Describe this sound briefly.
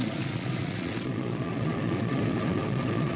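Potato pieces sizzling as they shallow-fry in hot oil, a steady hiss.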